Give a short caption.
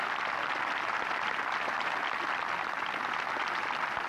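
An audience applauding, a long, steady round of clapping from many people.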